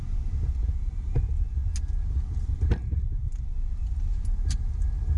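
Low, steady rumble of a car's engine and tyres heard from inside the cabin while driving, with a few short sharp knocks; the loudest knock comes about three seconds in.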